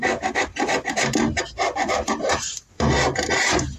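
Scraper blade scraping tar-like insulation residue off a Sprinter van's ribbed steel floor, in rapid short strokes. After a brief pause about three seconds in comes one longer, louder scrape. The residue is coming away along with the floor's white paint.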